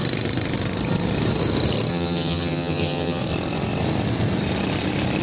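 Small motorcycle engines running as a group of motorcycles rides along a street, with wind buffeting the microphone.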